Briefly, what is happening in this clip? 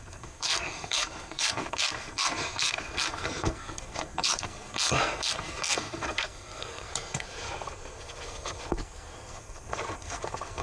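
Socket ratchet worked in short strokes on a motorcycle fairing bolt.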